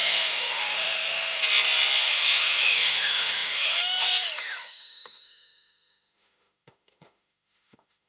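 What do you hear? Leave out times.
Handheld circular saw cutting through a 2x6 board.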